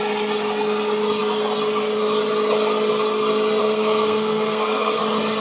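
Seibu 2000 series electric commuter train running at a steady speed, heard from inside the car: an even rumble and rush of wheels on rail with a steady two-note hum from its electrical equipment.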